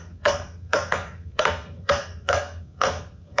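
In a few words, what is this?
pop-it toy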